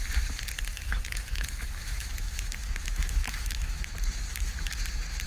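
Skis scraping and chattering over snow, with many scattered crackling clicks, over a steady low rumble of wind on the GoPro's microphone.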